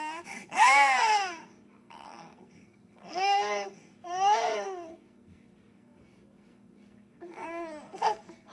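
Baby crying and fussing in short wails. The loudest wail comes about half a second in, two shorter cries follow around the middle, then there is a quiet pause before a few short cries again near the end.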